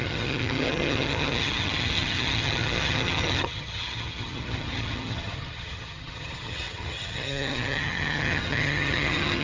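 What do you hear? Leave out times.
Motocross bike engine heard from on board, revving up and dropping back again and again through gear changes as it races over the dirt track.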